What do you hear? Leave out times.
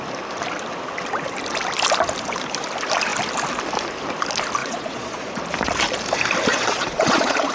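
Flowing stream water running steadily.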